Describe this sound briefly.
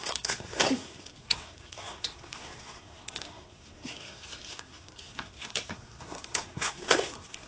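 Eating sounds at the table: irregular cracks, crinkles and wet mouth noises as shellfish are picked apart and eaten.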